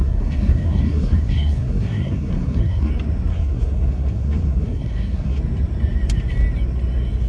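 Car driving at highway speed, heard from inside the cabin: steady low road and engine rumble.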